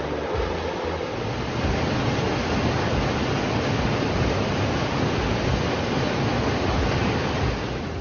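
Waterfall and stream cascade pouring over boulders into a pool: a steady rushing hiss of falling water that grows louder about one and a half seconds in.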